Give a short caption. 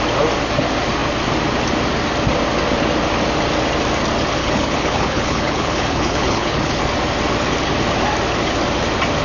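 Steady hiss of a Carlisle CC lampworking torch flame burning at the bench, with a few faint clicks.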